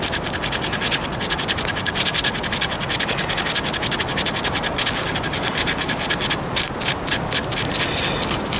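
A knife blade scraping birch bark in quick repeated strokes, rasping off fine tinder dust from the oily bark for lighting a fire.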